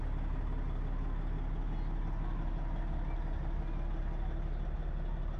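Heavy truck's diesel engine idling steadily, a low even drone with no revving.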